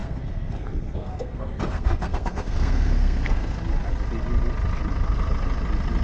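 Busy outdoor fairground ambience: a steady low rumble with background voices, and a quick run of sharp clicks about two seconds in.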